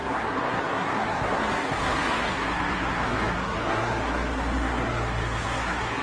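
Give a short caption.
Street traffic.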